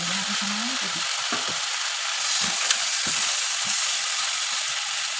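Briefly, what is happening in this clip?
Macaroni and vegetables sizzling in a saucepan on a gas burner.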